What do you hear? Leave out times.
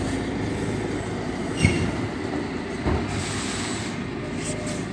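Refuse collection lorry with its engine running steadily while stopped to collect bins.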